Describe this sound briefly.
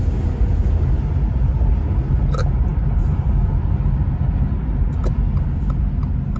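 Car driving slowly, heard from inside the cabin: a steady low rumble of engine and tyres.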